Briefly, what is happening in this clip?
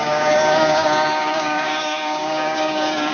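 Vintage racing powerboat's engine running at high revs with a steady, high note.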